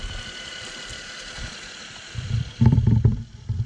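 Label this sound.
RC truck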